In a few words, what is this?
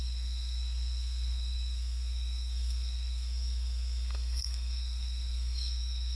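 mouse click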